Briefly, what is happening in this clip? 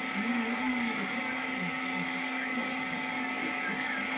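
CNC 3018 engraving machine with a 5.5 W diode laser module at work: a steady whirring hum, with the stepper motors whining in short glides that rise and fall in pitch as the head traces letters.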